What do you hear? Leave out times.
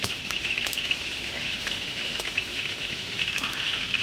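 Spice-coated mackerel deep-frying in hot oil in a steel wok.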